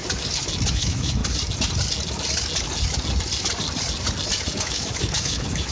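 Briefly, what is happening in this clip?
Old kerosene-fuelled stationary engines with open flywheels running steadily, a continuous mechanical chugging.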